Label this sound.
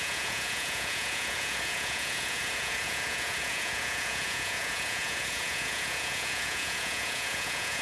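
impact wrench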